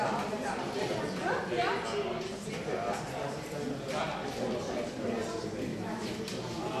köln, breite str, post - post office, awaiting service
26.01.2009 14:30
postfiliale, wartende menschen, gespräche, gemurmel /
post office, people waiting, talks and muttering